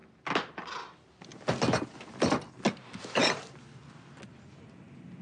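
A handful of short mechanical clicks and knocks over the first few seconds, the sharpest a single click about three seconds in, then a low steady background.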